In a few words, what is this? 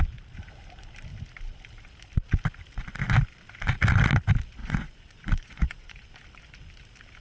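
water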